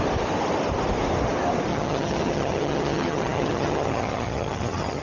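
Ocean surf washing onto a sandy beach, a steady rush of noise with wind buffeting the microphone underneath; it eases a little near the end.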